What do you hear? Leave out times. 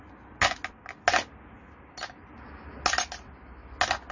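Small metal angle-grinder parts (gears, bearing plates, screws) dropped one at a time into a plastic tub, each landing with a sharp clink against the plastic and the parts already inside.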